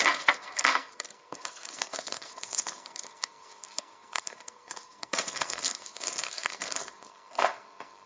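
Clear plastic parts bags crinkling and rustling as they are handled and emptied, in several bursts with a quieter stretch in the middle.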